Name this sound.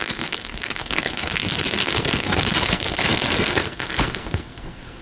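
packaging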